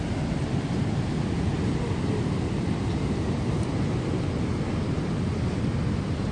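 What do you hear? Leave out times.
High floodwater rushing over a lake spillway after heavy rain: a steady, deep rushing noise that stays even throughout.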